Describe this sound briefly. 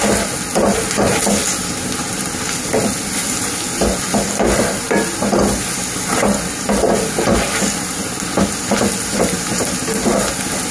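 Chopped onions and ground spices sizzling as they fry in oil in a nonstick kadai, with a plastic spatula scraping and knocking against the pan at irregular intervals as they are stirred.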